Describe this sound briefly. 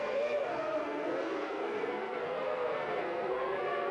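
Several Formula One car engines running at once, their pitch rising and falling with the revs.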